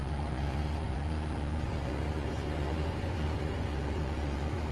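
Light airplane's engine and propeller droning steadily, heard inside the cabin in flight, with an even, unchanging pitch and level.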